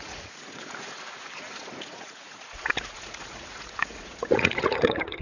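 Water heard through a camera held underwater: a steady rushing hiss, a couple of sharp knocks in the middle, then louder sloshing and bubbling near the end.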